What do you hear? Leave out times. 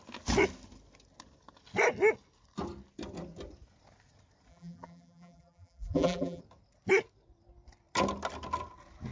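A dog barking.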